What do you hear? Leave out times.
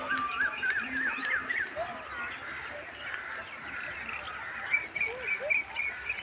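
Rural outdoor chorus of small animal calls: many short chirps and trills.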